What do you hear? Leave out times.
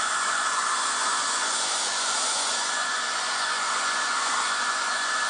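1980s Black & Decker Stowaway travel hairdryer running steadily, a rush of air with a steady whine, blowing onto hair.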